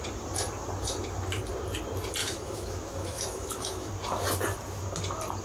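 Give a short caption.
Close-miked eating of rice and curry by hand: soft chewing with scattered wet mouth clicks, and squishing as the rice is mixed with the fingers.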